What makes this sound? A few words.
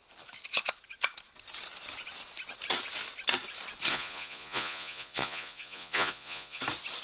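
digging tool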